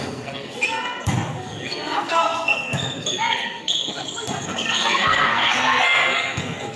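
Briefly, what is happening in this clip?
A volleyball being struck during a rally.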